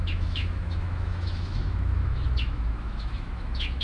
In the temple plaza, Traffic Sound, Birds
Sony PCM D50+ Soundman OKM II